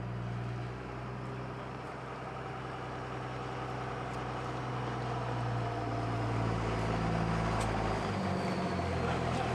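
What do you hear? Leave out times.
2002 Dodge Ram dually's 24-valve Cummins diesel running at low speed, growing steadily louder as the truck drives up and pulls in close.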